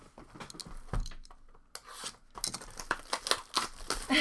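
Plastic shrink-wrap on a trading-card booster box being cut and torn off, crinkling and crackling from about two seconds in. A low thump comes about a second in.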